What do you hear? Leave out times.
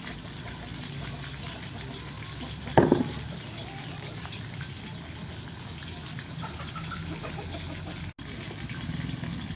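Vegetable peeler scraping the skin off fresh cucumbers in a run of wet, rasping strokes. A few sharp knocks come through.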